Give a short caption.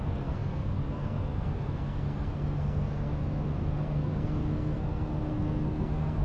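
A boat's outboard motor running steadily under way, over rushing wind and water noise.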